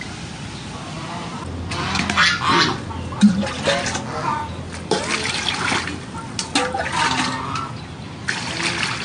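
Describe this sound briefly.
Water poured from a metal bowl and splashing into an aluminium basin as whole fish are rinsed and rubbed by hand, in several separate splashing bursts.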